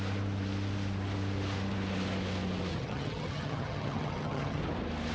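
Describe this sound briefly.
Sea-Doo jet ski engine running under way.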